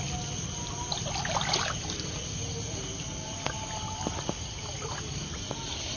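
Steady outdoor night background noise: a low rumble and hiss, with a few faint short tones and light clicks scattered through it.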